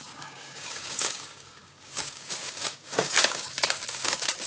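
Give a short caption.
Cling film crinkling and rustling in irregular bursts as it is stretched and wrapped around a bundle of cuttings.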